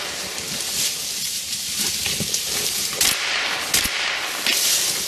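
Two shotgun shots about three-quarters of a second apart, a little past halfway through, over a steady hiss.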